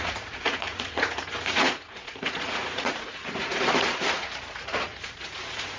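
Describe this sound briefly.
Brown paper mailer bag being pulled open and crumpled by hand, an irregular paper rustle and crackle with a few sharper crunches.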